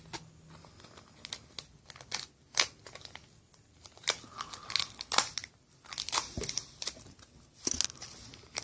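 Small packaging being crinkled and torn open to take out a new fishing-reel bearing: irregular short rustles and small clicks.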